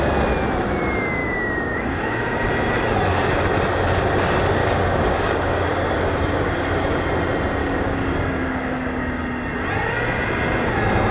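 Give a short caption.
The onboard sound of a scratch-built foam RC Vulcan in flight.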